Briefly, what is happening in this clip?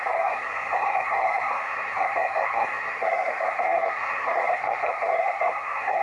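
The Finningley G0GHK/B 10 GHz beacon's Morse code identification, heard through a Yaesu transceiver's speaker over steady receiver hiss. The keyed tone is rough and smeared rather than clean because the signal arrives by rain scatter off a storm cloud.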